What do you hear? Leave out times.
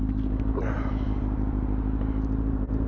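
2010 Kawasaki ZX-6R's 600cc inline-four engine running at steady revs while riding along, with no shifting or revving.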